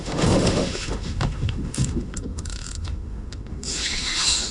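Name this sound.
gear handling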